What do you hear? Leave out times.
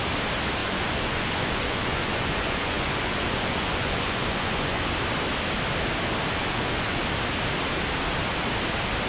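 Wind rushing over the microphone of a motorcycle-mounted action camera at motorway speed: a loud, steady hiss that buries the motorcycle's engine note.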